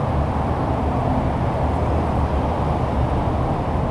Peiying Rd., Zhongli Dist. - Next to the highway
Next to the highway, traffic sound
Zoom H2n MS+XY
Zhongli District, Taoyuan City, Taiwan